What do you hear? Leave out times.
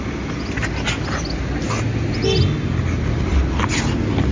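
An American bully dog rolling and squirming on its back in dry grass, with repeated short rustles and scrapes. A steady low rumble runs underneath.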